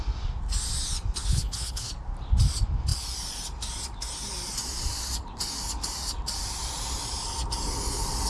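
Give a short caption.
Aerosol spray-paint can hissing in strokes, cutting off and restarting many times between passes.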